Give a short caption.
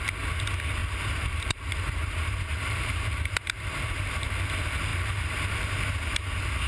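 Street luge wheels rolling fast on an asphalt road, with wind rushing over the microphone.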